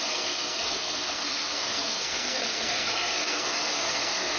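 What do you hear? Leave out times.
Pieces of meat frying in oil in a pot, with a steady sizzle.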